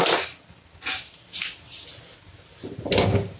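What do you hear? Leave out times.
Clicks, knocks and rustling from small fridge magnets being handled.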